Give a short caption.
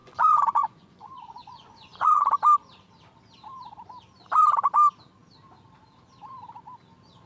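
Local zebra dove (perkutut) singing.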